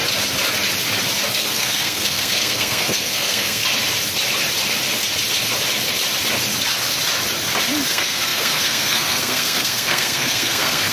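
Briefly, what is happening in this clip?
Heavy rain mixed with hail pelting down onto a concrete yard: a loud, steady hiss that does not let up.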